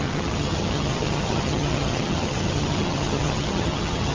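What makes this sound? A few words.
pink noise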